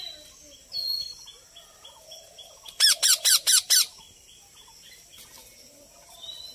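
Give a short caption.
Young Indian ringneck parakeets calling.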